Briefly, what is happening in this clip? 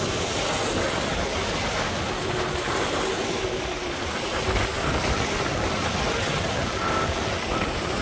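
Heavy diesel road-construction machinery running with a steady rattling rumble and a faint whine over it.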